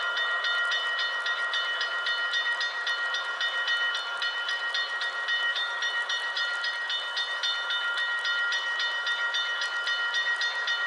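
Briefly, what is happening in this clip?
Model railroad locomotives running on the layout, their onboard sound units playing a steady cluster of high tones over a fast, even ticking.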